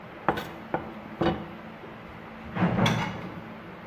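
A cleaver chopping ginger on a wooden cutting board: three sharp knocks about half a second apart, then a longer, rougher clatter near the end.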